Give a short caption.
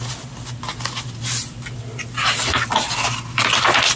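Paper pages and card of a handmade junk journal being turned and handled: several short, soft rustles and swishes.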